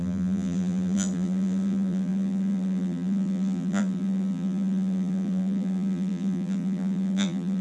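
A steady low hum, with a few faint clicks about one, four and seven seconds in.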